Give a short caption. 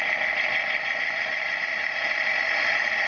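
Victor engine lathe running with a brass pump impeller spinning in the chuck while a boring bar cuts the impeller's bore oversize.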